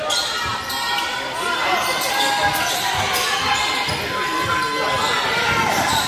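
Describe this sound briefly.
Basketball dribbled and bouncing on a hardwood gym floor during play, with voices of players and spectators echoing in the hall.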